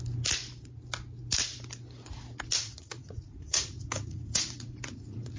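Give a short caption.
NDK Arts Poni balisong trainer being flipped.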